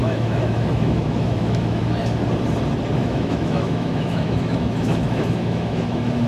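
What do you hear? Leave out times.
Electric passenger train running, heard inside the carriage: a steady low hum over the rolling rumble of the wheels on the rails.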